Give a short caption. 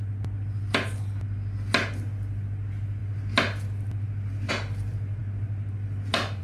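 Knife slicing a peeled banana on a wooden cutting board.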